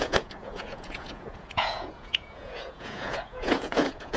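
A person slurping spicy rice noodles: a series of short, noisy sucks with a longer slurp about two seconds in and wet mouth clicks in between.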